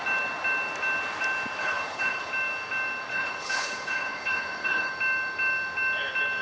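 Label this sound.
crossing bell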